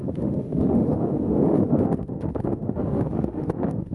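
Wind buffeting the camera microphone: a loud, fluctuating rumble, with faint short ticks above it.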